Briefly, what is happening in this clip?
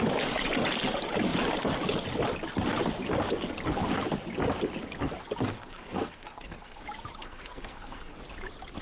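Lake water lapping and sloshing close to the microphone.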